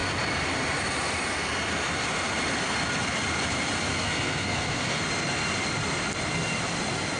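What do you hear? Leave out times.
SBB Re 4/4 II electric locomotive running past on the rails, a steady loud rolling noise of wheels on track with a faint high-pitched whine.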